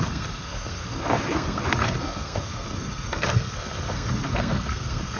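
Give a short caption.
Small boat at sea: a steady low rumble of wind and water with a faint steady whine, broken by a few sharp knocks.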